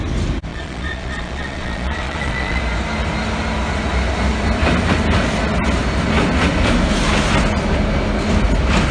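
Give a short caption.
Freight train of blue box wagons rolling past, with repeated clicks and clatter from the wheels over the rails. After a sudden cut, a Colas Rail Plasser & Theurer 08-4x4/4S-RT track tamper runs past.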